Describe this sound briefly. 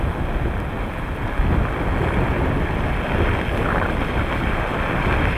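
Jeep Renegade Trailhawk driving slowly over a packed-snow course, its engine running under wind noise on the microphone.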